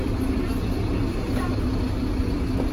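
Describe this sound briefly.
Steady rumble of a Tatra KT4D articulated tram heard from on board as it runs along the line: wheels on rails and running gear, even throughout.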